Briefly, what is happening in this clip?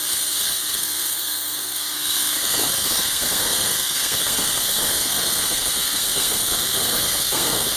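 Wet abrasive slurry blasting: a loud, steady hiss from the blast stream over a running engine's hum.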